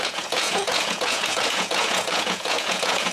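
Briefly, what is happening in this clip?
A baby bouncing in a plastic activity-center seat.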